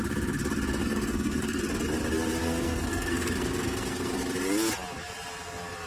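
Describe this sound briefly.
Yamaha YZ250 single-cylinder two-stroke dirt bike engine under way, the rider working the throttle.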